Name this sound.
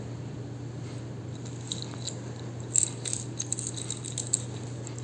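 watch bracelet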